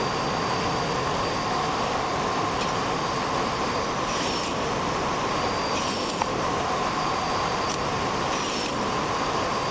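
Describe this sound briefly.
Angle grinder fitted with a wood-cutting blade and mounted under a table as an improvised circular saw, running steadily with a whine. Several times the sound turns harsher as boards are fed through the blade.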